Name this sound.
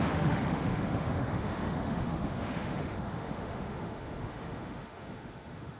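floodwater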